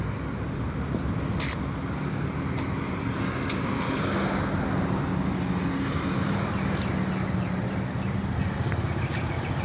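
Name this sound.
road traffic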